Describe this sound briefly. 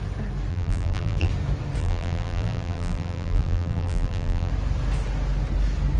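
Motor cruiser's engines running steadily under way, heard from inside the cabin as a low drone with hull and water noise from punching through a choppy sea, and a few faint knocks.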